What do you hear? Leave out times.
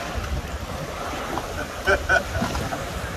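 Sea ambience: water lapping and washing around the boat.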